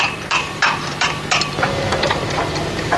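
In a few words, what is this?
clicks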